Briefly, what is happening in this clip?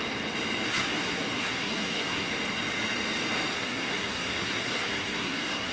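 Coal train hopper wagons rolling steadily past, with a continuous high ringing from the wheels on the rails.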